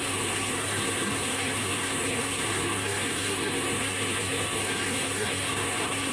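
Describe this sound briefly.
Indesit IWUC 40851 front-loading washing machine taking in water.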